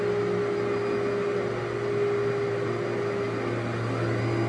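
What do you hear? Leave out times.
Commercial upright vacuum cleaner running steadily as it is pushed back and forth over carpet.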